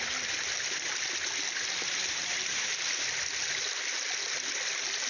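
A river rushing steadily.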